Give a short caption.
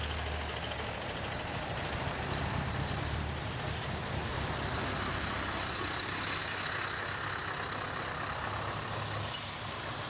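Engines of a column of heavy trucks running as they drive slowly along, a steady rumble with no sharp events.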